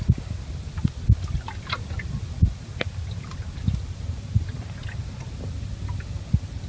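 Dull low knocks against a small boat's hull with light water lapping: three loud thumps in the first three seconds, a sharp click just after, then a few softer thumps.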